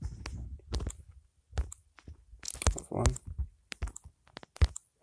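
A scattering of short, sharp clicks and taps, with a brief murmured voice about three seconds in.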